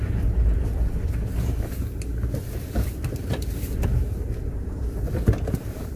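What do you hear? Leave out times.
Low steady rumble of a car's engine and tyres, heard from inside the cabin, as it moves slowly over an icy, gravelly road and turns around, with scattered short clicks and knocks from the tyres on the rough surface.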